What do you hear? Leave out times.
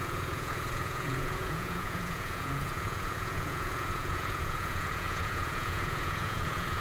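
Motorcycle engine running steadily at low speed, heard from the bike itself.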